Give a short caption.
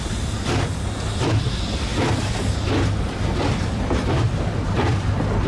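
Train of loaded coal dump wagons rolling slowly past, their wheels clicking over the rail joints in a steady rhythm over a continuous rumble.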